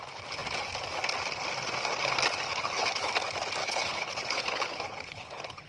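Plastic toy dump trucks rolling over wet gravel: a steady crunching and rattling of wheels on small stones, easing off briefly near the end.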